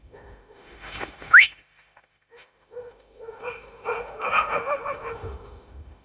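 Dogs barking faintly, a run of barks about three and a half to five and a half seconds in and a few more near the end, from other dogs that seem unfriendly. Before them, about one and a half seconds in, one short sharp rising squeal, the loudest sound.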